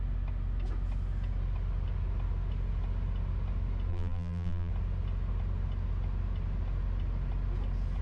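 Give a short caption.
Volvo semi-truck's diesel engine running with a steady low drone, heard inside the cab.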